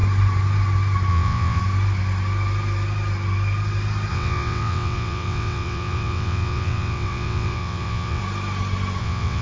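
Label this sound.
motorcycle engine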